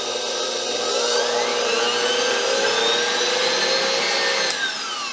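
KitchenAid Pro 6-quart bowl-lift stand mixer running with an empty bowl: a steady motor-and-gear whine that rises in pitch as it speeds up about half a second in, holds, then falls away as it winds down near the end.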